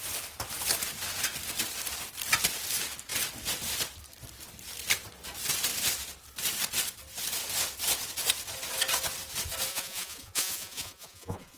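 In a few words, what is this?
plastic wrap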